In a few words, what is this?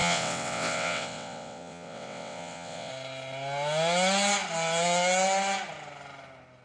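scooter engine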